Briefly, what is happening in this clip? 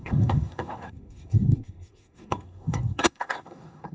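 Handling sounds of a walnut board and aluminium jig parts being set in place and clamped with a mini bar clamp: scattered knocks, taps and rubbing.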